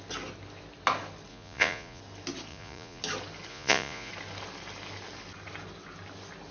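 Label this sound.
spoon stirring pan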